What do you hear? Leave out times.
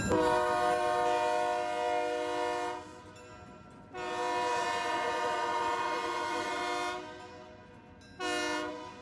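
Diesel switcher locomotive C&BL 111 sounding its horn for a grade crossing: two long blasts, a short one and a long one, each a steady chord of several notes, with the engine rumbling beneath.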